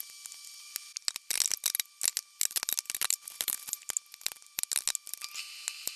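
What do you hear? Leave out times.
Close-up eating sounds: chewing roast chicken with mouth clicks in scattered bursts, and a metal fork clicking now and then against a glass baking dish.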